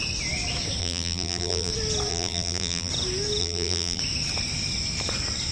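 Steady high-pitched drone of insects, with a brief run of evenly spaced chirps midway and a few faint calls under it.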